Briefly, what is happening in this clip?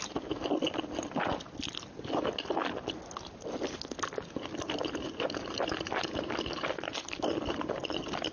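Close-miked eating of jjajangmyeon, black bean sauce noodles: slurping noodles and chewing.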